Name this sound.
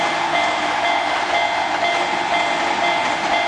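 level crossing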